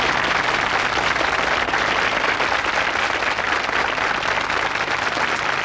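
Audience applauding, a dense, steady clapping that eases off a little near the end.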